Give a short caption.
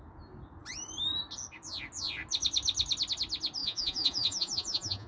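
Goldfinch × canary mule singing: five or six loud phrases of fast trills and rolls with short rising and falling notes, some of them canary-like, separated by brief pauses.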